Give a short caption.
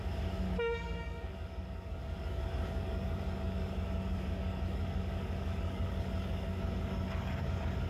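Hyundai 210 crawler excavator's diesel engine running steadily under load while it digs and swings.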